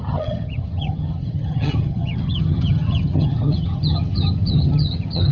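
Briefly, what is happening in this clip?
Pekin ducklings peeping.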